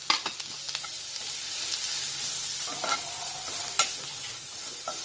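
Grated carrot sizzling in hot oil in a nonstick kadai, with a metal spatula scraping and knocking against the pan as it is stirred, in short strokes over a steady hiss.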